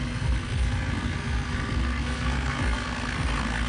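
Electric 12S RC scale helicopter, a Vario Lama built on T-Rex 700 mechanics, in flight: its rotor blades chop steadily, with the steady whine of its onboard simulated turbine sound over the top.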